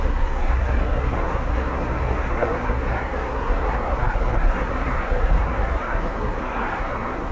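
Jet engines of a landing Boeing 767-300ER airliner, a steady noisy roar over a low rumble, swelling slightly around five to seven seconds in.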